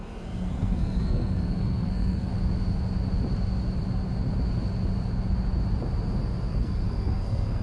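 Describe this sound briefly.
Ford 6.0 Powerstroke turbo diesel under acceleration, its turbo fitted with a KC Turbos 10-blade compressor wheel spooling into a loud high whistle, heard inside the cab.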